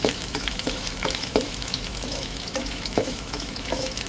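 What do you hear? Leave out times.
Chopped ginger and garlic frying in hot oil with dried red chillies in a nonstick wok.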